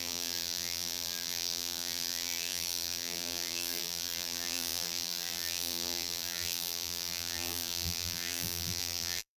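Steady, high-pitched chorus of insects trilling, with an even pulsing in it. There are a couple of faint low bumps near the end, then the sound cuts off abruptly.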